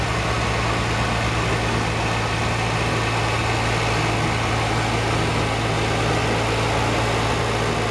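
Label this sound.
tractor engine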